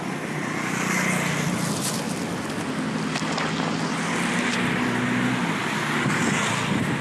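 Street traffic on a town road: a vehicle engine running close by, a steady hum that ends about five seconds in, with wind on the microphone.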